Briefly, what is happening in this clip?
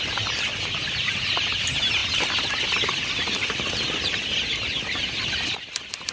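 A large flock of young ayam kampung (native village chickens) peeping and clucking all at once, a dense, busy chatter.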